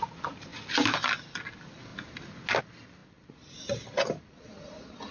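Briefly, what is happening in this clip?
A plastic toy knife tapping and clicking on a plastic cutting board and toy fruit in quick runs of taps, with scraping and light knocks as the plastic fruit pieces are pulled apart and set down on a plastic plate.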